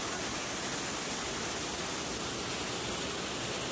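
Steady rush of river water pouring over a low stone weir, an even hiss-like roar that does not let up.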